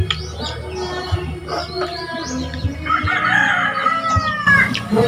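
A rooster crowing once, a long call starting about three seconds in, over small birds chirping.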